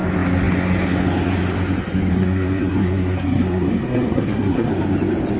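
Kubota DC-70G Plus combine harvester's diesel engine running steadily while harvesting rice, a low even hum.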